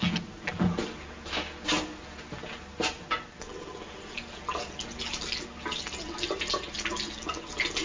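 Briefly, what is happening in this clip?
Tap water running into a washbasin.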